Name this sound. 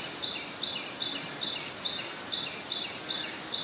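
bird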